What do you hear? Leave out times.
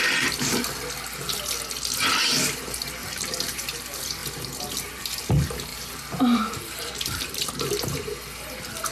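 Bathroom tap running into a sink while hands splash water to wash the face.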